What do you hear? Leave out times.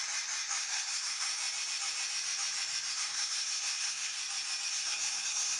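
Factory DCC sound decoder in a Mantua 0-6-0 Pennsylvania saddle tank switcher model playing a steady steam-locomotive hiss through its small speaker, with a faint, even pulsing.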